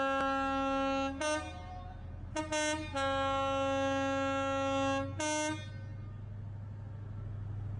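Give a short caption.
Class 43 HST two-tone horn sounded repeatedly: three long blasts on the lower note, with short blips of the higher note between them.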